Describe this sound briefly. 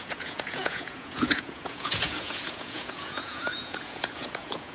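An animal chewing: irregular crunching clicks.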